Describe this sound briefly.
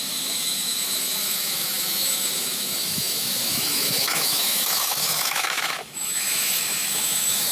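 High-pitched whine of a Blade mQx quadcopter's small electric motors and propellers.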